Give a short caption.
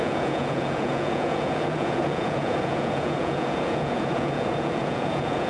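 KORAIL Class 8200 electric locomotive standing at the platform with its equipment running: a steady, even drone with a constant low hum and a faint high whine.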